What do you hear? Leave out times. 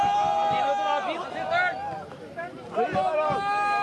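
Football supporters singing a chant.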